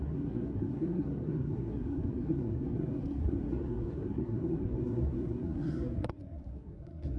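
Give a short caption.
Steady cabin noise of a jet airliner taxiing: a constant engine hum over a low rumble.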